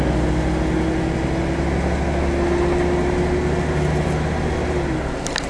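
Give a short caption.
City bus diesel engine heard from inside the cabin.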